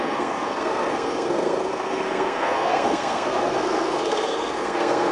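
Steady street noise of traffic running past, with faint voices in the background.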